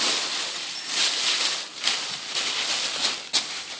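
Plastic shopping bags rustling and crinkling in uneven surges as a kitten scrabbles about inside the pile; the noise starts suddenly.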